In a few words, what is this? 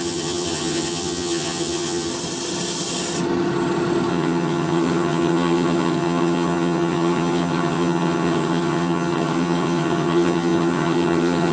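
disc sander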